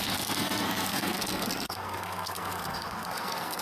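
Handling noise from a handheld camera: crackling and rustling as fingers rub over the body and microphone. A low steady rumble under it drops away about two seconds in.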